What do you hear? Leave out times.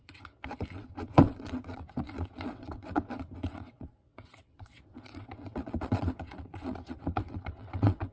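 A spoon stirring slime with shaving cream mixed in, in a plastic bowl: runs of sticky scraping and clicking in bouts.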